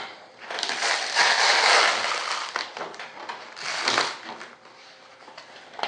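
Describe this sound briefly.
Aluminium foil crinkling in irregular bursts as it is handled and pulled back from a fresh carbon-fibre layup.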